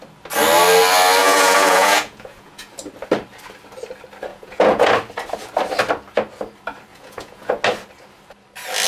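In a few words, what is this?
power drill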